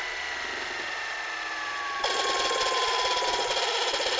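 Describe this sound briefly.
Panasonic NV-HD635 VHS recorder's tape transport fast-winding the cassette: a few mechanism clicks.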